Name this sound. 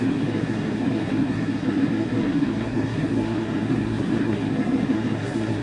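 hum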